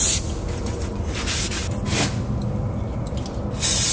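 Aerosol can of brake cleaner hissing as it is sprayed onto a disc brake rotor to degrease it: a long blast that cuts off about half a second in, a few faint short spurts, and another loud blast near the end.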